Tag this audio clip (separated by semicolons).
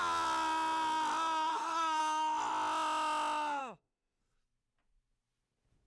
weep; grief; scream; pain; shout; yell; man